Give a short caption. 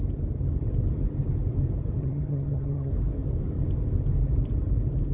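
Steady low rumble of a car driving, engine and tyre noise heard from inside the cabin.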